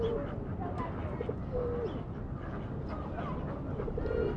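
Pigeons cooing several times, short clipped notes followed by longer drawn-out ones that slide down, over a steady background hiss.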